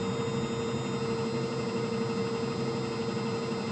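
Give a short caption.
Ship's deck crane machinery humming steadily, heard from the operator's position.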